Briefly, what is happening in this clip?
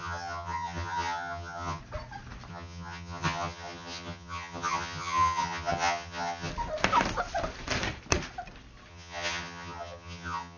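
Five-week-old puppies whining and whimpering: many short, high-pitched whines overlapping, with scattered knocks and rustles from handling.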